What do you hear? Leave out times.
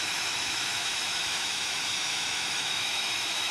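Magnetic drill running with a steady high whine as its cutter bores through a thick-walled steel tube.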